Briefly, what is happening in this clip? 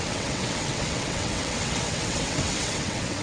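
Steady rush of fast, flood-swollen river water churning through a standing surf wave.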